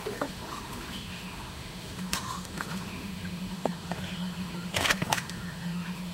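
Mostly near silence with a faint steady low hum and faint chirps, a few light knocks, and a short splash of water about four and a half seconds in as a plastic bottle trap is handled at the surface.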